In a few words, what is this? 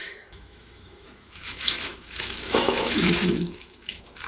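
water spray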